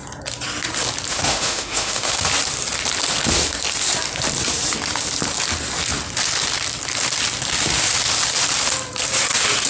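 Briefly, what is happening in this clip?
Plastic and cardboard packaging being unwrapped by hand: irregular crinkling and rustling of plastic wrap and bag.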